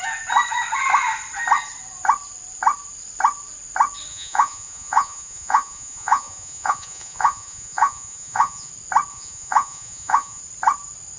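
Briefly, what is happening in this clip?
White-breasted waterhen (wak-wak) call played as a lure recording.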